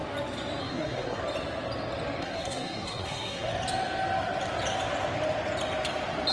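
Basketball game on a hardwood court: the ball bounces and sneakers squeak amid players' and spectators' voices, with a brief high-pitched squeak about six seconds in.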